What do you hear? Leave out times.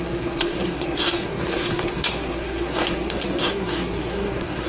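Scissors snipping through adhesive hanji paper, trimming its corners in a dozen or so short, irregular cuts. A faint steady hum runs underneath.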